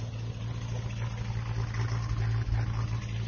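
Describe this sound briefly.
Nissan pickup engine started with the key: a few clicks.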